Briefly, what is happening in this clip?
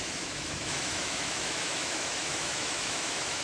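Heavy rain and strong gusts of a thunderstorm downburst, the wind rumbling on the microphone.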